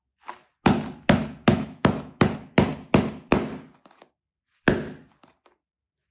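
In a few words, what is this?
impacts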